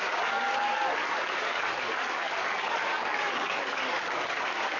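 Audience applauding steadily, with a faint cheer or whistle over it in the first second.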